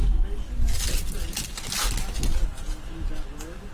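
A sharp tap at the start, then about a second and a half of crackling and tearing as a foil trading-card pack is ripped open and its cards handled.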